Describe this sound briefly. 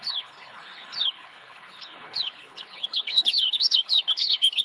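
Lombok yellow white-eyes (kecial kuning) giving rapid, sharp down-slurred 'ciak' chirps in repeated runs over a steady rush of running water.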